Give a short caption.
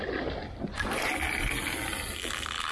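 Wind and sea noise around a small inflatable boat, with a few sharp clicks, while a topwater lure is retrieved on a spinning outfit.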